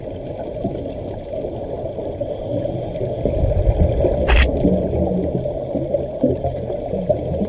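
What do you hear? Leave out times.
Underwater sound through a GoPro housing: a steady muffled water hiss.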